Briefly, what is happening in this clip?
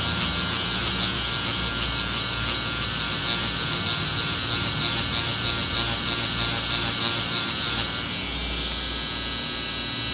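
Quantum One permanent-makeup machine buzzing steadily as its needle cartridge shades latex practice skin.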